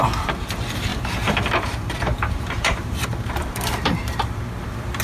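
Plastic radiator cooling-fan shroud clicking, knocking and scraping against the radiator and hoses as it is worked down into place by hand: scattered irregular clicks, the sharpest about two and a half seconds in.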